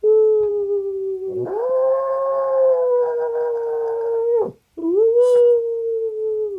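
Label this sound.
dog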